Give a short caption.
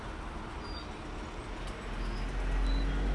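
Road traffic passing close by: cars and trucks driving past with tyre and engine noise.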